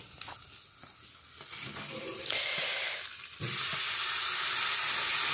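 Beef tri-tip sizzling on a hot grill grate. The sizzle is faint at first, then from about three and a half seconds in it becomes a steady, louder hiss as the meat is turned over with a grill fork.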